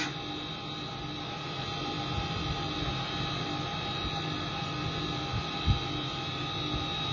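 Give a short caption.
Small bead-making spindle motor running with a steady whine, while a hand-held bit grinds into a sapphire bead in its chuck with a loud hiss.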